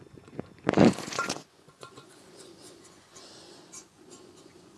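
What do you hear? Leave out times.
A valve being hand-lapped into its seat on a Honda F20C cylinder head: a suction lapping stick is spun rapidly back and forth between the palms, grinding the valve face against the seat in fine cutting paste with a fast, even rasp.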